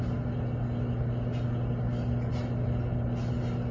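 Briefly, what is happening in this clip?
Microwave oven running: a steady low electrical hum, with a few faint ticks.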